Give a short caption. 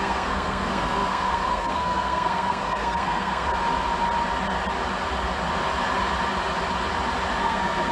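Steam-hauled express train running at speed, heard from an open carriage window.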